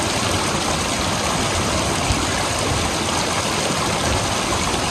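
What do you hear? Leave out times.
Shallow rocky mountain brook running steadily over and between stones, a continuous rushing and splashing of water.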